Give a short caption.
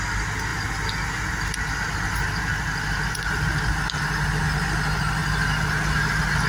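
Same orchard tractor's diesel engine running steadily under load as it pulls a rotary tiller through the soil, growing gradually louder as it comes closer.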